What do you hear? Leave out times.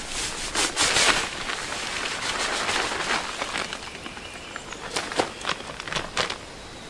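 Feed sacks of rice bran rustling and crinkling as they are pulled open and tipped out onto the ground. The rustling comes in irregular bursts through most of the first two-thirds.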